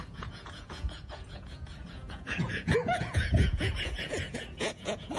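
A young woman giggling and snickering, quiet at first and louder from about two and a half seconds in.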